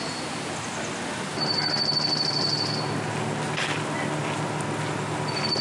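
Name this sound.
animal call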